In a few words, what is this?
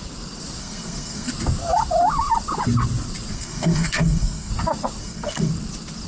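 chicken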